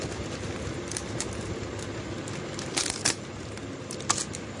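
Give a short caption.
Cardboard smartwatch box being handled and its seal picked at and opened.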